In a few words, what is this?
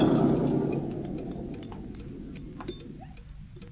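ticking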